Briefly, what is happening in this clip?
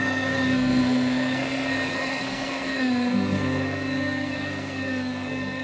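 Electric meat grinder with a sausage-stuffing tube running steadily under load, pushing pork-and-beef mince into hog casing. Its motor gives a steady whine.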